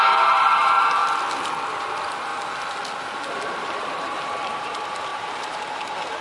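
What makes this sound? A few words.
model train horn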